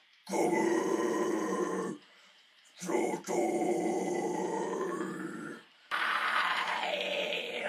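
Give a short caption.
Harsh metal vocals, growled into a microphone with no accompaniment heard: four long phrases with short silent gaps between them. The last phrase is brighter and more screamed, its pitch rising and falling.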